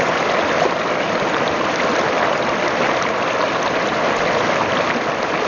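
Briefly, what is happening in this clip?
A rocky river's rapids rushing over and around boulders: a steady, unbroken wash of white water.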